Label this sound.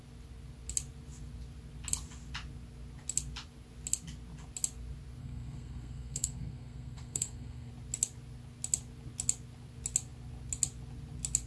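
computer click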